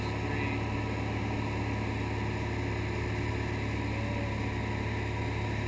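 Light aircraft's engine and propeller running steadily at cruise, a constant low hum, heard from inside the cabin.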